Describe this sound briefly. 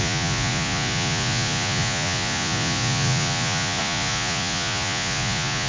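Batter-coated peanuts deep-frying in hot oil: a steady, even sizzle.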